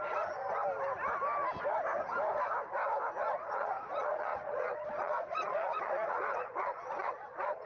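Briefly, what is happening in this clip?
A large pack of sled dogs barking, yipping, whining and howling all at once without letup: the excited clamour of sled dogs being harnessed, eager to run.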